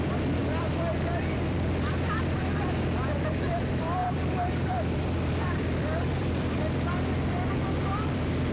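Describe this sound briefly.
Steady, loud drone of a small high-wing propeller plane's engine and propeller, heard from inside the cabin during the climb. Voices call out and laugh now and then over the engine noise.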